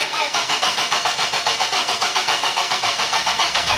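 Car engine being cranked by its starter motor just after a spark plug change, a steady rhythmic churning of about seven pulses a second that cuts off suddenly near the end.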